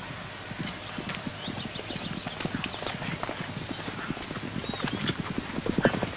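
Horse hoofbeats approaching at a quick pace, growing steadily louder.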